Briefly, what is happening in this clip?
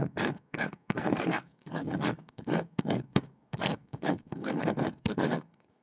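Pen writing on paper.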